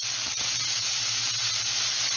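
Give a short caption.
Sliced sausage rounds sizzling in a hot frying pan: a steady high hiss dotted with small crackles and pops.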